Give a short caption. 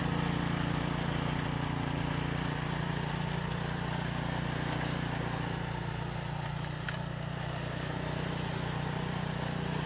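REDVERG RD-SB60/950BS-E two-stage snowblower's engine running steadily under load as the machine clears snow and throws it from the chute.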